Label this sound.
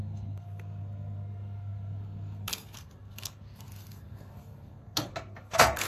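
baking paper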